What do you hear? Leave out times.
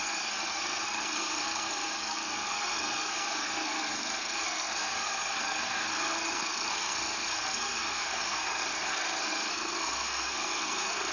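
A few faint clicks.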